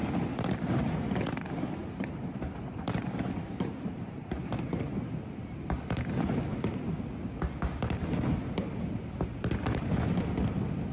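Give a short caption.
Fireworks display.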